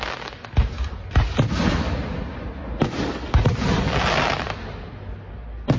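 Aerial fireworks shells bursting overhead: about six sharp bangs at uneven intervals, each trailing off in a rustling echo, with fine crackling near the start.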